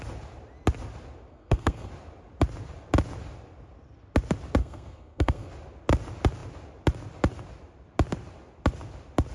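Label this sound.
fireworks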